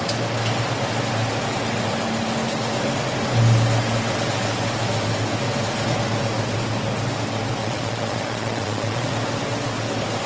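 Steady low rumble of a motorcade car driving slowly, with a constant low hum, briefly louder about three seconds in.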